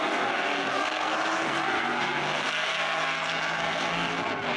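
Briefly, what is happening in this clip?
Street cars' engines at full throttle in a drag race, their pitch climbing through each gear and dropping at the shifts, again and again.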